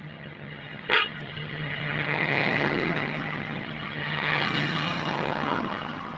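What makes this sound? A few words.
car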